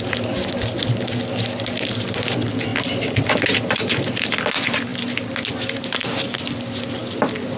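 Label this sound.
slime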